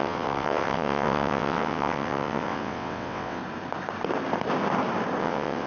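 Aerial fireworks shells bursting about a quarter mile away: several sharp bangs in the first two seconds, then a quick run of four about four seconds in, over a steady background hiss.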